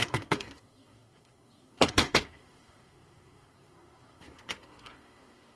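Knuckles knocking on a glass-paned door: a rapid run of about five or six knocks, then a second run of about four about two seconds later.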